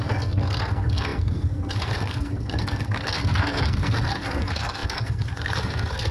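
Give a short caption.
Heavy typhoon rain pelting a moving car's roof and windshield, heard from inside the car over a steady low rumble of engine and road noise, with the windshield wipers sweeping.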